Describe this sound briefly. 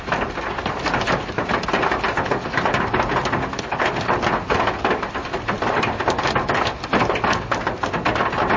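Hailstorm with heavy rain.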